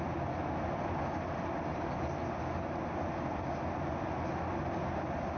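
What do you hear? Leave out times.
Steady cabin noise inside a Boeing 737-800 in flight: the drone of its CFM56-7B turbofan engines and the rush of air over the fuselage, heard from a window seat.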